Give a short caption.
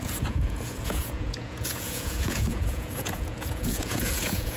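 Cardboard box flaps being pulled open and handled by hand, with rustling and scraping of cardboard and a few sharp knocks and clicks.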